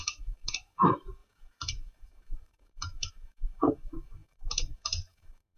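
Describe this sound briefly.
Computer mouse buttons clicking: short, sharp, irregularly spaced clicks, often in quick pairs.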